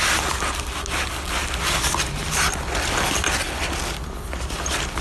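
Hands rummaging in an open zippered camera bag with padded nylon lining: irregular fabric rustling and scraping with small clicks, one sharper tick about three and a half seconds in.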